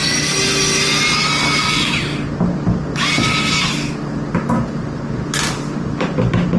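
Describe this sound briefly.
Small electric precision screwdriver working phone screws, its motor whining in bursts.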